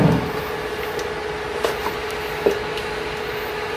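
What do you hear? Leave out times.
A spatula stirring thick sauce in a stainless steel pot, knocking against the pot a few times, the first knock the loudest. Underneath runs a steady hum from the induction cooktop heating the pot.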